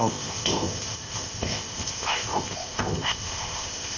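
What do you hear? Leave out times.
Onions and ginger-garlic paste frying in oil in a non-stick kadai, with a steady sizzle. A plastic spatula scrapes and taps the pan in short irregular strokes as it stirs.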